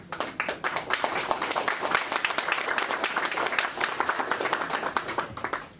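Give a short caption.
A small group of people clapping their hands.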